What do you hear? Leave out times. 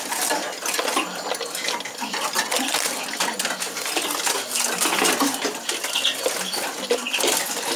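A siskin hopping about a small wire-fronted show cage. Its movements make a scatter of light clicks, taps and scratches as its feet land on the wooden perches and wire bars.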